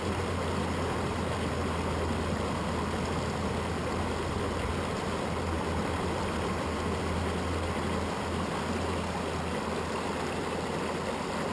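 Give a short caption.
Truckee River water rushing steadily over a shallow rocky riffle.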